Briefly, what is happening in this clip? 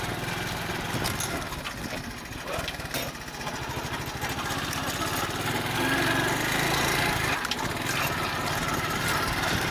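Motorcycle engine running while riding along a rough dirt track, a dense low rumble with irregular knocks.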